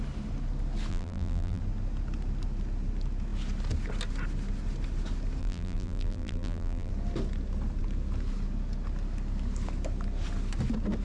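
Vehicle engine running steadily with tyre and road noise, heard from inside the vehicle while it drives on gravel, with scattered knocks and rattles.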